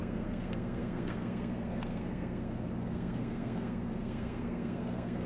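A party fishing boat's engine running with a steady low hum, with a few faint clicks over it.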